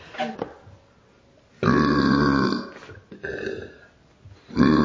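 A woman burping into the neck of a latex balloon held at her lips, forcing the burped air in to inflate it: two long, loud burps about three seconds apart, with a softer sound between them.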